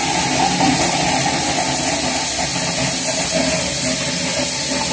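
Kitchen tap running steadily into a pot being filled with water.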